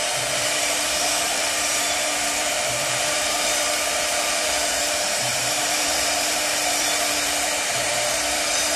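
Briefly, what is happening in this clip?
CNC router spindle carving a wooden pillar on the machine's rotary axis: a steady high-speed whine over a constant rush of cutting noise.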